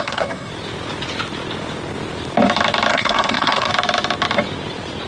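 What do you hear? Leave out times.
Aerosol spray can being shaken.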